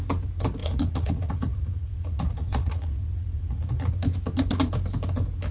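Typing on a laptop keyboard: an irregular run of light key clicks throughout, over a faint steady low hum.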